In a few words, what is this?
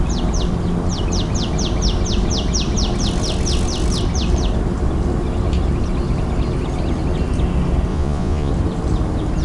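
bird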